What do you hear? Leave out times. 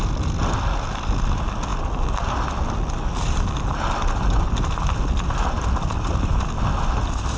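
Mountain bike running fast down a dirt singletrack: heavy wind buffeting on the microphone over the tyres on dirt, with constant knocking and rattling from the bike over bumps.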